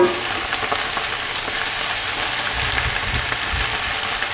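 Vegetables sizzling in hot oil in a pot, a steady frying hiss, as squash pieces are scraped in from a metal bowl with a wooden spatula and stirred. A light ringing knock sounds just after the start, with softer clicks about three seconds in and near the end.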